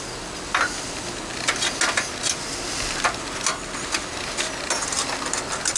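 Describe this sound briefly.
Scattered light clicks and knocks of hand work on a table-mounted router and its fittings while the motor is switched off.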